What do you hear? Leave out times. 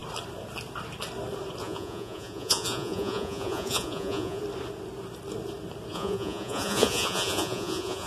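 A person chewing a mouthful of Italian beef sandwich, faint, with scattered short wet mouth clicks.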